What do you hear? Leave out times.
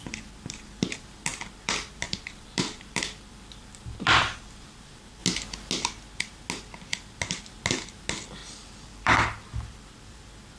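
Metal spoon clicking and scraping against a plastic container while stirring slime: a run of sharp, irregular clicks.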